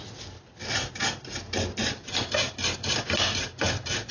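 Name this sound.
brush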